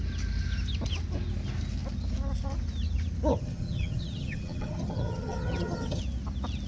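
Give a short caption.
Chickens clucking softly now and then while foraging.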